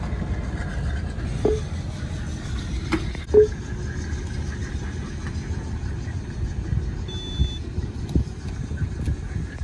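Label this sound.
ticket machine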